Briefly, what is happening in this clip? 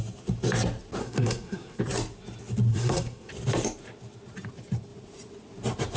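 Chef's knife cutting through raw sweet potato and striking a plastic cutting board.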